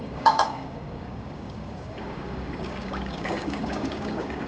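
Liquid clay slip being poured into a plaster mould, a thick gurgling trickle that grows busier in the second half. A sharp knock about half a second in is the loudest sound.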